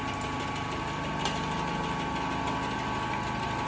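Six-wheel automatic bottle capping machine and its conveyor running: a steady motor hum with a few constant tones, and one faint click about one and a half seconds in.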